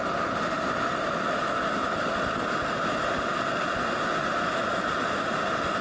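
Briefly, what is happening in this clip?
Steady rush of a whitewater river rapid, water churning and foaming without a break.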